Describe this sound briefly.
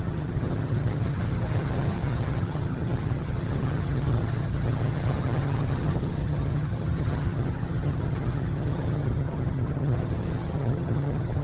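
Suzuki Bandit motorcycle's inline-four engine accelerating.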